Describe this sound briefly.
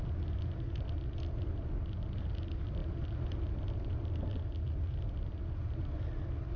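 Wind buffeting the microphone on a moving bicycle: a steady low rumble.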